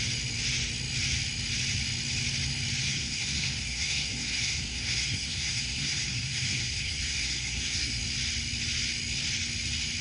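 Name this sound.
insects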